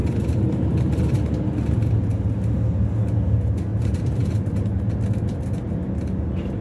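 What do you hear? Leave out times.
Engine and road noise heard from inside a moving vehicle: a steady low rumble.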